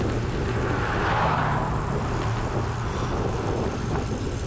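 Steady rush of wind and road noise on the microphone of a camera riding on a road bicycle, buffeting heavily in the low end.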